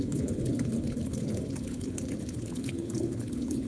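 Low, steady rumble of a Boeing 777 airliner's jet engines, heard from the ground as it cruises high overhead, wavering slightly in strength.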